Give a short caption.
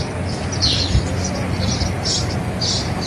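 Small birds chirping outdoors.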